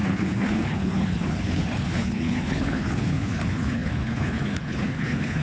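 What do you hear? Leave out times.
Several F1 stockcars' V8 engines racing around a dirt oval: a loud continuous rumble of many engines at once.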